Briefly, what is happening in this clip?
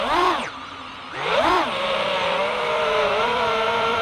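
Motors of an iFlight Titan DC5 five-inch FPV quadcopter whining in flight at a steady pitch.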